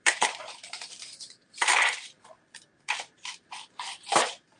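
Jewelry and its packaging being handled: a quick run of rustles and light clinks, with two longer, louder rustles about two seconds in and near the end.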